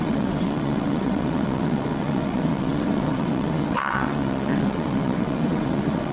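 Countertop air fryer running with a steady fan hum. About four seconds in, a kitchen knife is set down on a wooden cutting board with a single short clack.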